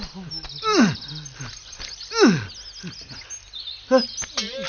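A man groaning three times, each a long cry that falls steeply in pitch, over steady outdoor background with faint high chirps.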